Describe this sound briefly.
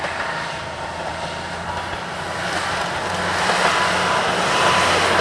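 Two-car KiHa 110 series diesel railcar train passing.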